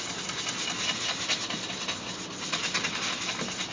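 Small ink-blending tool rubbed and dabbed in quick strokes over cardstock, a steady scratchy rubbing with many small taps as green ink is blended on.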